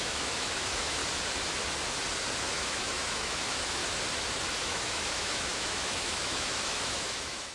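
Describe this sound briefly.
Waterfall heard close up: a steady, dense rush of falling water.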